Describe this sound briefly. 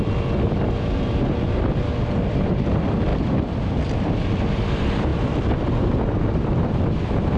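Heavy wind buffeting the microphone while riding, with a vehicle running steadily underneath, typical of on-bike footage from a classic Vespa Super scooter.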